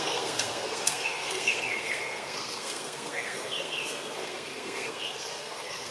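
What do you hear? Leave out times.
Outdoor ambience.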